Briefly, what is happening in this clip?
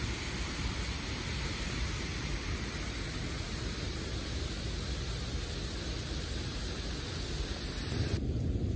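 Water cascading over a stepped concrete weir, a steady rushing hiss.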